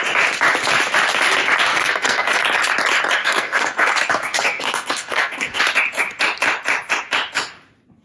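Audience applause: many people clapping at once in a dense, steady patter.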